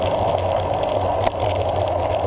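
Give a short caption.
Steady rush of wind and tyre noise on a handlebar-mounted camera as a road bicycle coasts downhill on pavement, muffled and even throughout.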